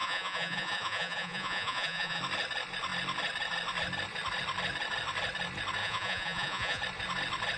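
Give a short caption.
Bambi battery-powered toy washing machine running with water inside.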